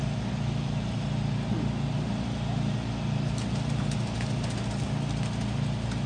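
A steady low mechanical hum throughout, with a few faint splashes and wing flutters about halfway through and near the end as an African grey parrot bathes in her water bowl.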